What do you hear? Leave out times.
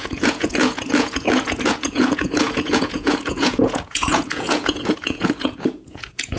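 A person chewing and crunching food close to the microphone while eating spicy instant noodles with kimbap and kimchi.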